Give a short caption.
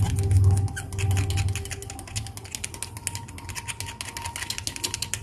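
Small metal spoon stirring a magnesium oxide and water mix in a small plastic cup, a rapid run of light clicks and scrapes as it knocks against the cup.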